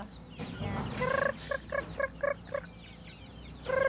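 Backyard chickens calling: a longer note about a second in, then a quick run of about five short clucks, and another longer note near the end, with smaller high peeps in the background.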